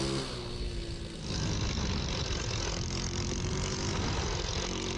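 Single-cylinder 125cc Lifan clone engine in a Honda Z50R mini bike running under throttle, its pitch rising as it accelerates. After a cut about one and a half seconds in, it is heard close up from the bike under a loud rush of wind on the microphone.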